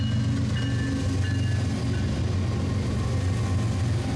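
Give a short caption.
Approaching Norfolk Southern double-stack freight led by GE diesel locomotives (two ES44DCs and an ex-Conrail C40-8W), running with a steady deep engine drone.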